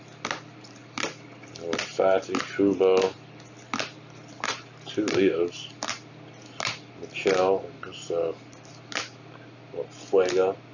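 Rigid plastic top loaders holding trading cards clicking against one another as a stack is flipped through by hand, a sharp click roughly every second, with low muttering in between.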